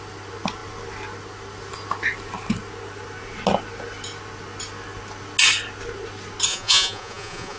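Handling noise: scattered sharp clicks and brief crinkles of plastic bag film, the two loudest about five and a half and six and a half seconds in, over a faint steady hum.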